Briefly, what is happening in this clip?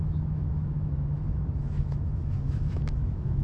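Steady low hum of a motor vehicle's engine running, constant in pitch and level.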